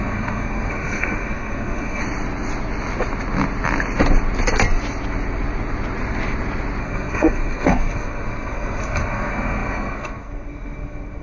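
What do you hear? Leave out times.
Jeep Grand Cherokee 60-40 split rear seat being folded forward by hand: scattered clicks and clunks from the seat latches and cushion over a steady background hiss.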